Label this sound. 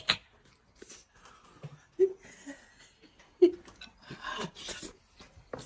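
laughter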